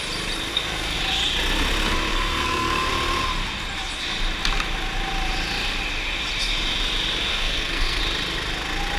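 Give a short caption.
Go-kart engine heard from on board the kart, its pitch rising and falling over and over as the driver accelerates out of corners and lifts into them, over a steady rush of noise.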